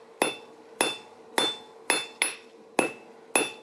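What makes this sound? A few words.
hammer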